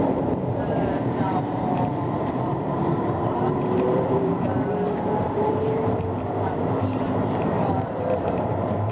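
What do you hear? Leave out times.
Tram running, heard from inside the passenger cabin: a steady running noise.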